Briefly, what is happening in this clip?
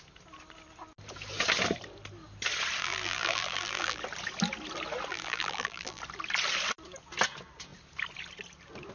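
Water poured into a metal bowl of pork pieces and chicken feet as they are washed by hand.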